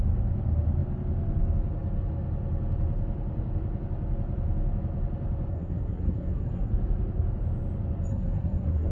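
Motor grader's diesel engine running steadily, with a faint steady tone over its low drone.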